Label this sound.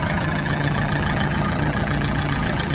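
tractor engine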